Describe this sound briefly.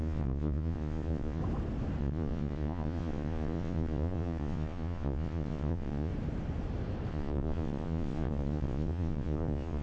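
Steady wind noise buffeting the microphone of a moving motorcycle, with the bike's running and road noise underneath.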